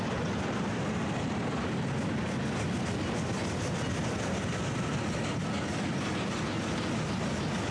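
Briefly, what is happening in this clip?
Freight train of steel gondola cars rolling past: a loud, steady rumble of wheels on rail, with a constant run of clicks as the wheels pass over rail joints.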